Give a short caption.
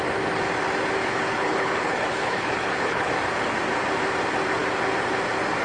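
Aizu Railway diesel railcar standing at idle close by: a loud, steady engine and machinery hum with fixed tones.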